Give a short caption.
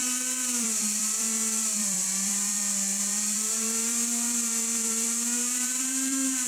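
A small reed-switched pulse motor with a magnet rotor (Mini window motor) whining at high speed.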